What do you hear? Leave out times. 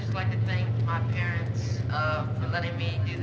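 People talking over a steady low engine hum, like a race car engine idling.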